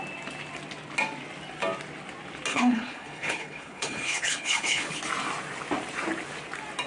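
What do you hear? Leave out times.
A metal spatula stirring chicken curry in an iron kadai over a steady sizzle.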